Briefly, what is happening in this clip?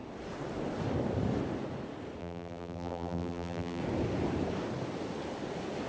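Heavy ocean surf breaking and crashing, with wind rumbling on the microphone.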